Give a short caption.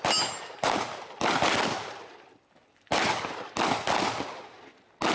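Several handguns firing in a rapid, irregular string of about two dozen shots. Some hits ring briefly on hanging steel plate targets.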